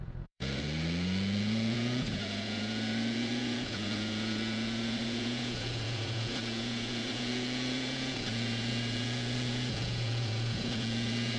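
BMW S1000XR's inline-four engine pulling away: its pitch climbs steeply after a brief cut near the start, drops at upshifts about two and three and a half seconds in, then runs steadily at cruising speed with a few small dips at later shifts.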